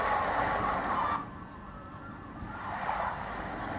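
Seaside background ambience: a steady wash of surf, dropping away for about a second in the middle and then coming back.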